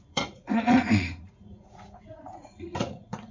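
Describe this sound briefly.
Metal serving spoon scraping and clinking against a serving bowl and plate as chickpea salad is dished out.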